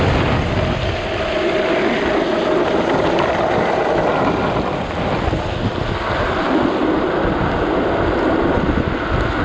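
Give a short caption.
Drift trike wheels rolling at speed down wet asphalt, a continuous rumble and hiss with wind on the microphone.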